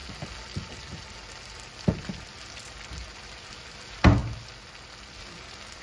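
Onion and tomato masala sizzling steadily in oil in a pan, with two sharp knocks about two and four seconds in, the second the louder.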